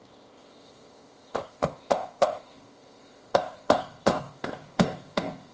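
Hammer blows driving in a nail: four quick strikes, a short pause, then six more at a steady pace.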